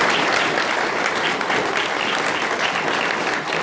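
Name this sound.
applause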